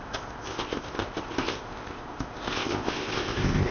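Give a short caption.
Clear plastic bag crinkling and rustling as it is pulled and handled by hand, with cardboard box handling and scattered sharp clicks and knocks.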